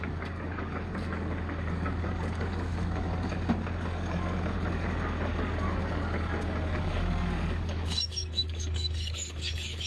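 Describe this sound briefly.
Loaded light dump truck's diesel engine running steadily at low speed as the truck crawls over rough, muddy ground.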